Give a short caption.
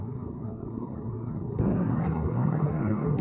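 On-bike riding noise from a Hero Splendor Plus motorcycle coasting down a steep hill road.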